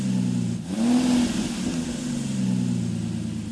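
Car engine revving up about half a second in, then running steadily.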